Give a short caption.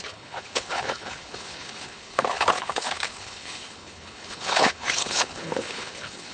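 Gravel and clay being dug from a creek bank with a hand tool and scooped into a plastic gold pan: irregular scrapes and crunches of soil and stones.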